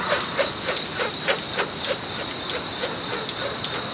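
Animal-like calls: a steady high-pitched trill with short calls repeating about three times a second.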